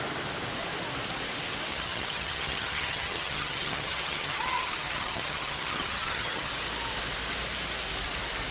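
Steady rush of a waterfall and its cascades pouring over rock, with a brief faint chirp about halfway through.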